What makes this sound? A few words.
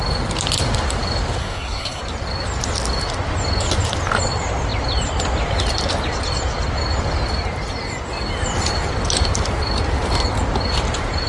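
insect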